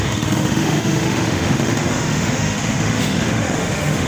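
Steady traffic noise from a congested city street: the engines of jeepneys, cars, motorcycles and tricycles running and idling in slow, stop-and-go traffic.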